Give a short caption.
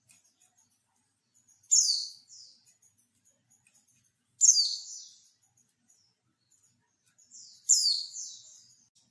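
Female white-eye (pleci) calling.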